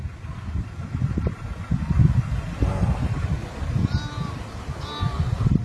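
Steady low rumble with three short animal calls in the second half, each a brief rising-and-falling cry about a second apart.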